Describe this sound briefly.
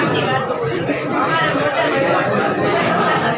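A roomful of students chattering at once, many overlapping voices with no single speaker standing out.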